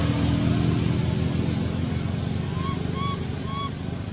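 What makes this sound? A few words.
macaque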